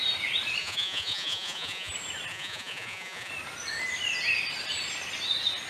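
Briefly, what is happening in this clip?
Dense chorus of many birds calling at once: short, high chirps and trills overlapping throughout, over a faint outdoor hiss.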